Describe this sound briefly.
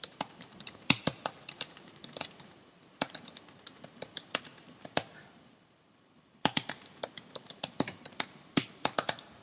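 Computer keyboard typing.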